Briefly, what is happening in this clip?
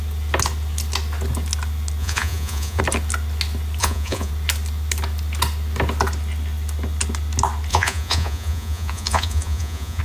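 Silicone spatula stirring thick pumpkin purée in a stainless steel saucepan: faint scraping with irregular light clicks and taps against the pan, over a steady low hum.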